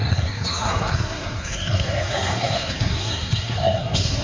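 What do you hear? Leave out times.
Basketball being dribbled and bounced on a hardwood gym floor, short sharp thuds scattered throughout, over indistinct chatter and the steady hum of a large gym.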